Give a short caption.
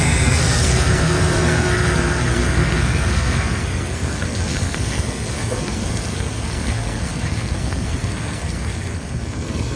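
Heavy rain falling on flooded pavement and standing water, a steady hiss of drops.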